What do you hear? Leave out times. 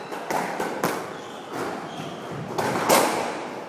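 Squash ball being hit in a rally: sharp racket strikes and ball smacks off the court walls, each with a short echo.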